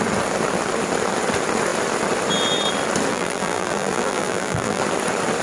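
Steady rain falling on surfaces, an even hiss throughout, with two dull low thumps near the end.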